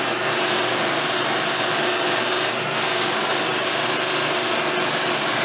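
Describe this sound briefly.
Lathe-driven buffing wheels running steadily, with a briar pipe bowl rubbing against a spinning wheel as its dyed finish is buffed to an even colour.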